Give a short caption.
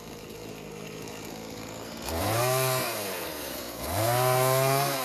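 STIHL MS 180 two-stroke chainsaw cutting thin logs into firewood rounds, revving up for each cut and dropping back to idle between them.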